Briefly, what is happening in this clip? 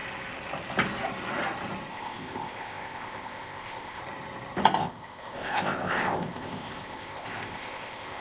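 Slotted plastic spatula scraping and tapping in a small 8-inch nonstick frying pan as an omelet is worked over the heat.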